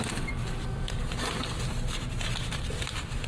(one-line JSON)
{"title": "Montreal: Royal Bank on Guy - Royal Bank on Guy", "date": "2009-02-15 16:28:00", "description": "equipment used: Olympus LS-10 & OKM Binaurals\nGetting money out of the ATM", "latitude": "45.50", "longitude": "-73.58", "altitude": "57", "timezone": "America/Montreal"}